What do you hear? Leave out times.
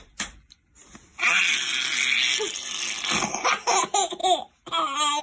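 A toddler laughing in several bouts, breathy giggles and pitched squeals.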